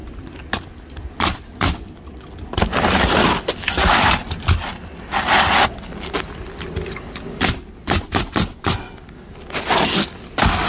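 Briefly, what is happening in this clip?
Pneumatic coil roofing nailer firing nails into asphalt shingles: sharp shots, some single and some in quick runs of four.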